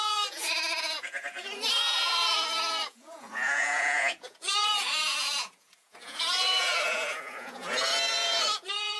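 Young sheep (hogget) bleating repeatedly: about eight wavering, quavering bleats in a row, each short, one somewhat longer, with brief pauses between them.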